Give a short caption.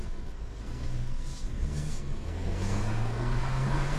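Toyota Land Cruiser Prado's 2.4-litre turbo four-cylinder petrol engine revving up and down in repeated swells under load as the SUV climbs a steep, slippery off-road slope, heard from inside the cabin. A few sharp knocks come through.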